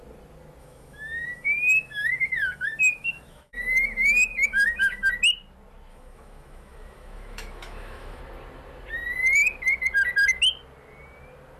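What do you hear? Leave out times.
Female white-rumped shama calling.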